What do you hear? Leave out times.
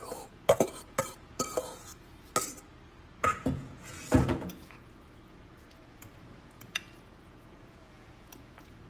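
Metal fork scraping and clinking against a stainless steel mixing bowl as crumbly cornbread dressing is scooped out into a glass baking dish, in irregular bursts of scrapes and taps.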